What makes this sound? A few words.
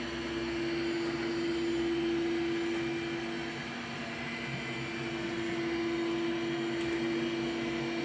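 window cleaning robot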